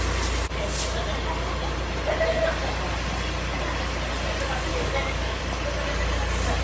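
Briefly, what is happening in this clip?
Truck engine running steadily while its truck-mounted hydraulic grab crane handles scrap metal, a low drone throughout.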